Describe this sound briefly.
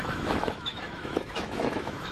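A rigid electric bicycle with no suspension rattles and clatters over a rough grassy path, with frequent irregular knocks as it bucks over the bumps.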